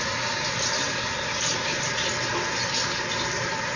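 Water running steadily from a tap into a sink as an emptied compact powder case is rinsed of leftover powder.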